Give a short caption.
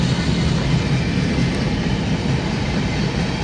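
Freight train's last cars rolling away on the track: a steady low rumble of steel wheels on rail that slowly fades.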